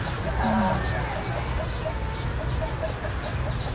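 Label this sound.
chicken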